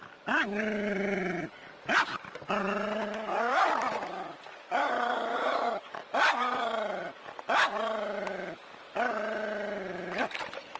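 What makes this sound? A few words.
dog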